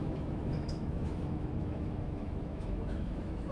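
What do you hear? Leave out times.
Bus engine and running noise heard from inside the passenger cabin: a steady rumble with engine tones that rise and fall as the bus pulls through traffic.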